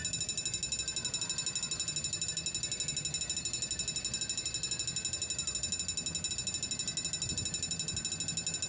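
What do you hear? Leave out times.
Level-crossing warning bell ringing rapidly and steadily, its fast strikes repeating without a break while the crossing is activated for an approaching train.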